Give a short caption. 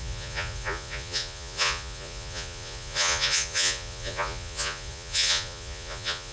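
Irregular sharp metallic clicks from a spanner working the 10 mm adjuster nut on a VW T3 door mirror's pivot, tightening it up against its spring to stiffen a wobbly mirror.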